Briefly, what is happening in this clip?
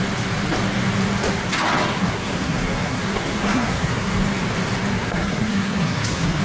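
Steady hiss and low hum of a street-food stall kitchen, with scattered clinks and knocks of utensils on cups and a steel counter.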